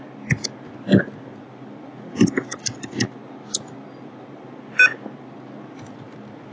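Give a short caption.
Computer keyboard keys being typed slowly, single sharp keystroke clicks at uneven intervals with short pauses between words.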